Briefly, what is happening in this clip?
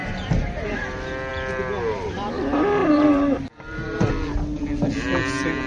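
Cattle lowing again and again, several long, overlapping calls.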